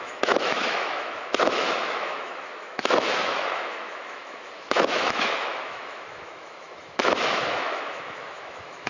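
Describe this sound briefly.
Blockbuster 84-shot firework cake firing.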